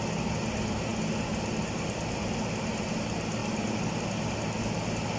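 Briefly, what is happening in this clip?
Steady hum of an engine or motor running without change.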